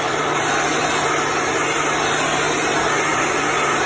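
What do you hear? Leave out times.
Handheld hot-air dryer blowing steadily to dry chalk paste on a wooden sign: a loud, even rush of air over a low motor hum.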